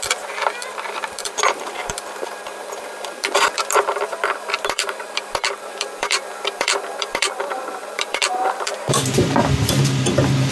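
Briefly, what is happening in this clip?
Light metallic clicks and taps from small steel parts of an old cast-iron vise being handled and worked on a wooden bench.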